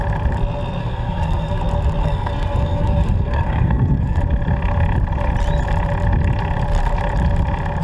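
Steady rumble of wind and road noise while riding a recumbent trike, with a few faint steady hums above it.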